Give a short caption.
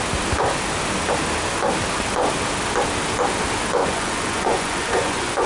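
Stylus tapping and clicking against the glass of an interactive display screen while handwriting.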